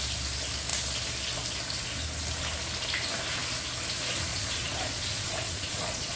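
Steady sizzle of food frying in pans on a gas stove, with scattered small crackles and one sharper click about half a second in, as a wooden spoon stirs a tomato sauce.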